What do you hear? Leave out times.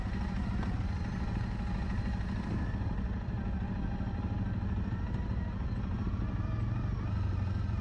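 CFMOTO CForce 625 ATV's single-cylinder engine running steadily at low revs as the quad crawls along at walking pace.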